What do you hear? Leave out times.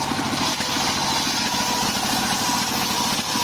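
A stationary single-cylinder diesel engine runs steadily, driving a homemade table circular saw whose blade is cutting through lamtoro (leucaena) wood planks.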